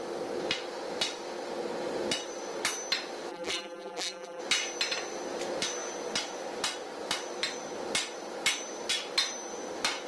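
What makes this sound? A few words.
hammer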